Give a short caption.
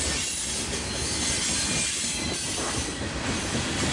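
Freight train cars rolling past at close range, steel wheels clicking over the rail joints over a steady rushing noise.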